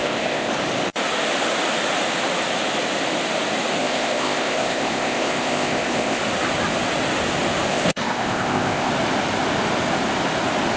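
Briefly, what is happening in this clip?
Steady rushing noise of ocean surf, with a few brief dropouts where clips are joined.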